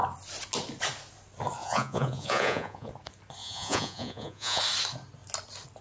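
Pug gnawing on a long stick-shaped chew: irregular crunches and clicks, with breathy noises from the dog in the middle.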